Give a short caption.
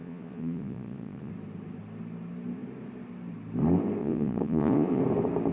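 2005 Nissan Altima SE 3.5's V6, fitted with a resonator delete and dual Greddy straight-through mufflers, free-revved through the exhaust.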